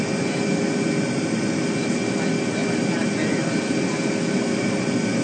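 Boeing 737 jet engines heard from inside the cabin during the climb after takeoff: a steady, even rush of engine and airflow noise with a few steady whining tones on top.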